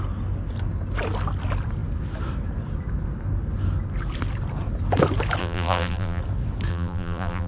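Hooked sheepshead splashing and thrashing at the water's surface beside a kayak as it is brought in, a few short splashes, the loudest about four and a half to five and a half seconds in, over a steady low hum.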